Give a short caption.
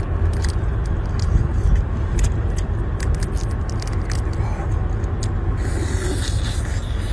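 Crustacean shell being pulled apart and cracked by hand, heard as scattered crackling clicks and scraping. Under it runs a steady low rumble.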